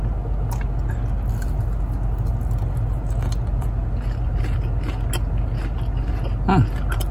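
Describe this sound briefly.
A person chewing food with the mouth closed, small wet clicks and smacks, over the steady low hum of a car's cabin.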